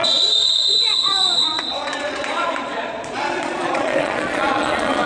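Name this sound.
whistle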